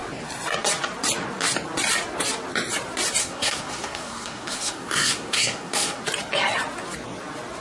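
Tarot cards being shuffled by hand: faint, irregular snaps and rustles of the cards sliding against each other, two or three a second, easing off near the end.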